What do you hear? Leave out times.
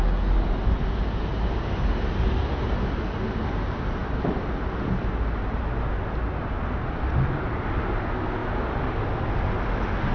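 Road traffic on a city street: cars and other vehicles passing steadily.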